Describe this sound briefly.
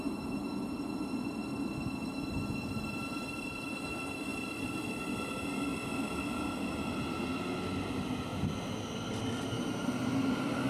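Thameslink Class 700 electric multiple unit moving slowly along the platform.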